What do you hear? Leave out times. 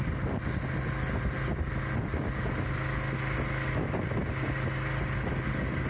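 Portable gas generator running steadily under load, a constant low engine hum.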